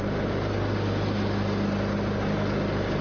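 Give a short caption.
Craftsman T130 riding lawn mower's engine running at a steady speed while mowing, with the deck engaged and cutting dry grass. A constant, even drone with no change in speed.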